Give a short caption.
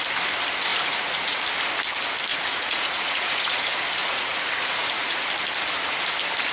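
Heavy rain falling steadily, a dense even patter of individual drops on a hard surface.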